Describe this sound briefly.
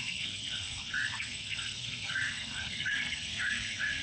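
Dusk chorus of small animals.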